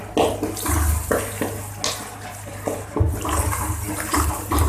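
Wooden spatula stirring a wet tomato, spice and yogurt masala in a metal wok, with a squelchy sound and irregular scrapes and knocks of the spatula against the pan.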